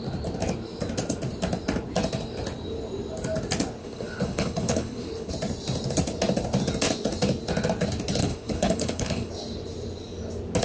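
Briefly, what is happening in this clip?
Typing on a computer keyboard: runs of quick keystrokes with short pauses between them.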